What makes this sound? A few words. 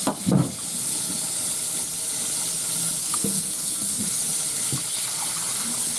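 water tap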